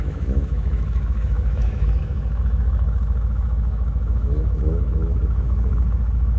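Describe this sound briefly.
Mercedes-AMG GT R's twin-turbo V8 idling with a deep, steady rumble.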